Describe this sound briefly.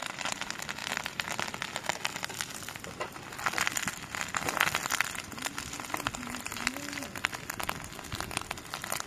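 Lamb burger patties sizzling and crackling in hot oil in a pan over embers.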